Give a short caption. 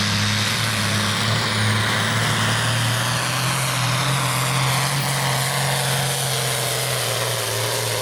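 Supersport-class pulling tractor's diesel engine running flat out under heavy load as it drags the weight sled, a loud, steady drone with a strong hiss over it.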